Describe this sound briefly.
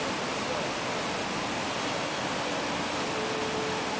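Muddy floodwater of a desert wadi in spate rushing past in a fast torrent: a loud, steady, unbroken rushing noise.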